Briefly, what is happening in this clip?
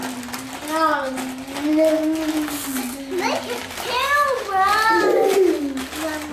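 Children's voices calling out and vocalising without clear words, over the crinkle of plastic Doritos bags being torn open and shaken out.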